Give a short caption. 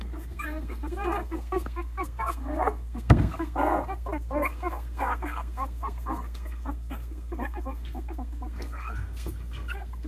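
Litter of 16-day-old Havanese puppies whimpering and squeaking in short, scattered calls, with a few louder cries.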